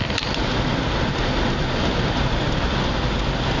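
Steady road and engine noise inside a vehicle's cabin while driving on the highway, with two short clicks about half a second in.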